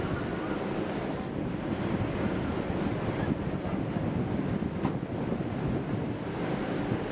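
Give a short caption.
Steady wind buffeting the microphone, mixed with a constant hiss of water, with a few faint knocks.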